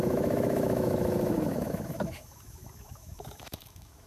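A 2.5 hp boat engine running steadily, then shut off about two seconds in, its pitch sinking as it dies. After it stops, a few faint clicks and knocks remain.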